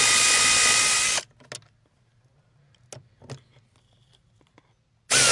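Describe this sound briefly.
Power drill backing out the screws of the steering column's firewall seal.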